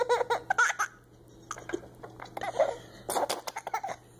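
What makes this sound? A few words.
baby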